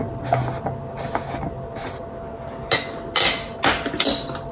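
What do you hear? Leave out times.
Makeup items being handled: faint rustling.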